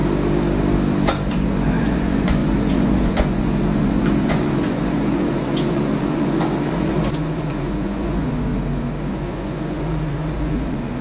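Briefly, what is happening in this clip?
A steady machine hum in a workshop.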